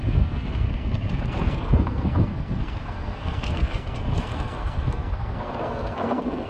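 Wind buffeting the microphone over the rumble and crunch of mountain bike tyres rolling down a dry dirt-and-gravel trail, with scattered brief rattles and clicks from the bike.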